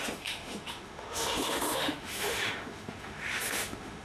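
Someone slurping soup from a spoon in a few noisy sips, with small clicks of the spoon against a ceramic bowl.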